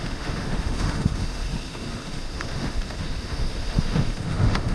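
E-mountain bike riding down a rough dirt forest trail: uneven rumble of the tyres over the ground with wind on the microphone, broken by several sharp knocks and rattles from the bike over bumps.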